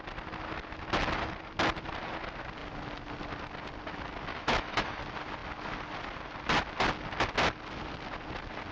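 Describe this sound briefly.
Heavy wind rush over the microphone of a Triumph Street Triple cruising at steady road speed, with the three-cylinder engine's steady hum underneath.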